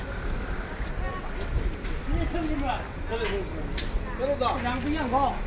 Xiamen Road, Shanghai - Walking through the old neighborhoods
Walking through the old neighborhoods, Various materials mall, Traffic Sound, Shopping street sounds, The crowd, Bicycle brake sound, Trumpet, Brakes sound, Footsteps, Bicycle Sound, Motor vehicle sound, Binaural recording, Zoom H6+ Soundman OKM II